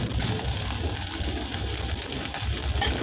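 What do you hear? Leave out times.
Beef sizzling as it fries in a stainless steel pot, with a metal spoon scraping and knocking against the pot as the meat is stirred.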